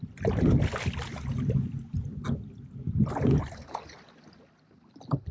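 Oars of an inflatable rowboat dipping and pulling through lake water, with water splashing and rushing along the hull. There are two strokes about three seconds apart, and it goes quieter near the end.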